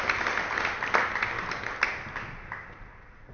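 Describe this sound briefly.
Audience applauding.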